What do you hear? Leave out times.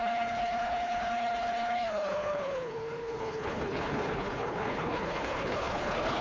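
Whine of a small FPV quadcopter's brushless motors and HQ T2.5x3.5x3 three-blade props, heard from the camera on board.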